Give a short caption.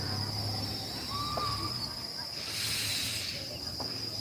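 Insects trilling steadily in one continuous high-pitched note.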